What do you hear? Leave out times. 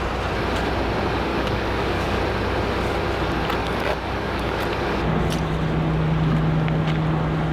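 Steady low rumble of a vehicle engine idling.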